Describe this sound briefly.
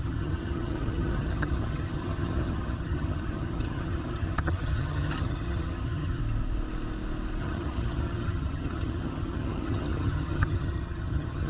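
Kawasaki Versys-X 300's small parallel-twin engine running at a steady cruise on a gravel road, under a heavy rumble of wind and tyre noise.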